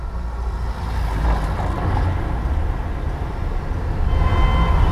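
Street traffic ambience: a steady low rumble of passing vehicles, with a faint high tone joining about four seconds in.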